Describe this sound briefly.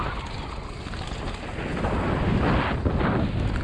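Wind buffeting the camera microphone as a mountain bike descends a dry forest dirt trail at speed, with the tyres rolling over the dirt and short knocks as the bike hits bumps.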